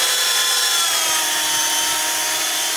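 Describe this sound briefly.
Electric single-rotor RC helicopter in flight: a motor-and-gear whine with rotor noise.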